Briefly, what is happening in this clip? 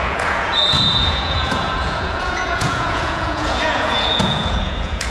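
Indoor volleyball play in a reverberant sports hall: the ball is struck and thuds on the floor again and again, sneakers give short high squeaks on the court, and players call out.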